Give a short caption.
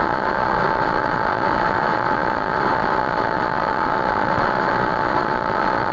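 Steady background hiss with a constant high-pitched whine, the noise floor of the narration microphone and computer during a screen recording.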